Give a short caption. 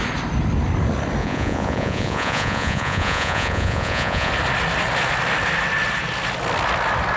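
de Havilland Canada DHC-6-300 Twin Otter's twin PT6A turboprop engines and propellers running.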